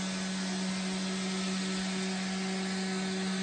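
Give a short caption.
Robot vacuum cleaner running: a steady hum with an even hiss above it.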